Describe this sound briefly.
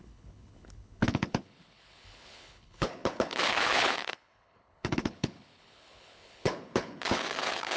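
A 500-gram, 25-shot consumer firework cake ('Fast Food') firing.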